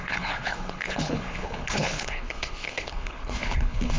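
Italian greyhound eating and chewing, heard close on a lavalier microphone worn on the dog: a run of irregular clicks with a few low thumps near the end.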